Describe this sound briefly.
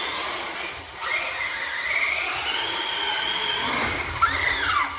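Electric motor and gears of an ECX Torment 1/10 RC stadium truck whining, the pitch rising and falling again and again as the throttle is worked while it drives around on concrete, with a couple of sharp knocks.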